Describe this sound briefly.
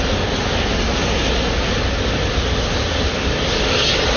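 Steady, loud drone of heavy machinery, deepest in the low end, with a constant rushing noise over it and no breaks.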